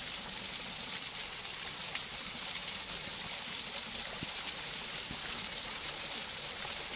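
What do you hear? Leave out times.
Steady hiss of a small waterfall pouring into a shallow pool, with a light slosh of water.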